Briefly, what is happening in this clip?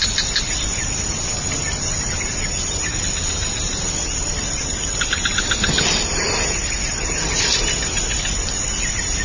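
A steady high-pitched insect drone, with short pulsing trills rising out of it a few times.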